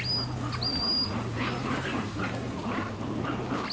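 Infant vervet monkey giving short, thin, high-pitched squealing calls: one just after the start, one about a second in and one at the very end, over a steady low hum.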